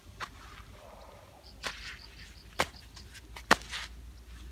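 An insect chirping in short, quick, high pulses, about five a second, on and off. A few sharp clicks or snaps stand out over a low rumble, the loudest near the middle.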